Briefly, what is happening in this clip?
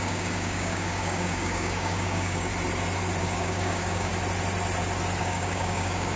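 JCB 3DX backhoe loader's diesel engine running steadily while its backhoe arm digs and dumps sand.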